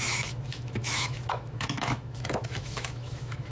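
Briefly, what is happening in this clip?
Tape-runner adhesive dispenser drawn along the back of a cardstock panel in a series of short, irregular strokes, laying down double-sided tape, with a few sharp ticks between them.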